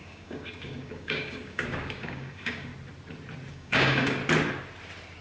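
Wire strippers snapping shut and pulling on electrical cable at a metal switch back box: a few sharp clicks and knocks, the loudest a pair of snaps about three and a half seconds in.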